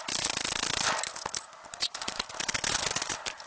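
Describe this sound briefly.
Slip-on exhaust silencer being twisted and worked off the motorcycle's link pipe.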